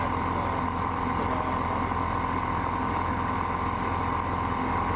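Single-engine light aircraft's piston engine and propeller running steadily, an even drone heard from inside the cockpit.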